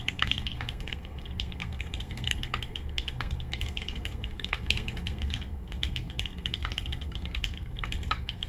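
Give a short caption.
Wilba.tech Thermal 60% mechanical keyboard typed on steadily, a dense run of keystrokes. It has lubed and filmed Gateron Ink Black linear switches in a polished anodised aluminium plate, with EPBT keycaps.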